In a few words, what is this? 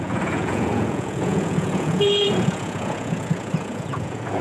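vehicle horn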